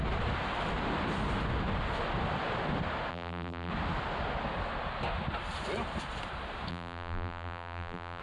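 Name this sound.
wind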